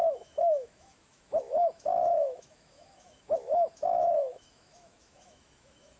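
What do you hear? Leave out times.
Spotted dove cooing: six short phrases of three or four rounded coo notes each. The first three follow close together.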